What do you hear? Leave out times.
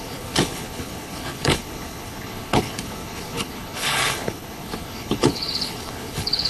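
A machete chopping into a green bamboo pole resting on a log.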